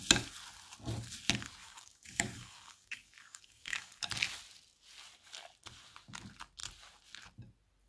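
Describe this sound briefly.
Slime packed with foam beads being stirred with a spoon and kneaded by fingers: irregular crunching and crackling, the beads popping and squishing.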